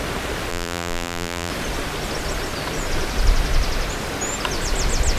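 Small songbirds singing: two quick, high-pitched trills, the first about two and a half seconds in and the second near five seconds, with a few single chirps, over a steady outdoor hiss and a low rumble on the microphone.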